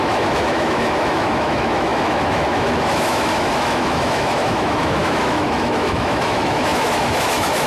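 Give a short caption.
Duronto Express coach running along the track: a loud, steady rumble and rattle of wheels and coach that never breaks off.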